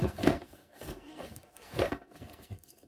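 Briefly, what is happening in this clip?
Irregular rustling, scraping and knocks as cardboard board-game boxes are shifted and clothing brushes right against a phone's microphone.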